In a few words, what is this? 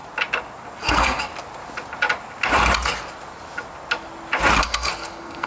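motorcycle kickstart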